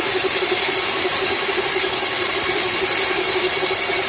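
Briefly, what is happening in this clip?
Horizontal band sawmill running, its band blade cutting lengthwise through a large log: a steady motor hum under a high hiss of sawing.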